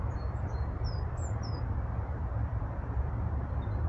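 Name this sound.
songbird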